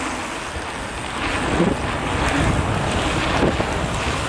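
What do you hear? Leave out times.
Wind buffeting the microphone of a camera riding a mountain bike on an asphalt pumptrack, over a low rumble of tyres rolling on the asphalt that swells and fades with the rollers and berms.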